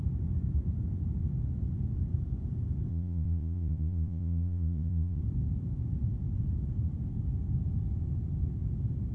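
Steady low rumbling noise with no distinct tone, holding an even level throughout.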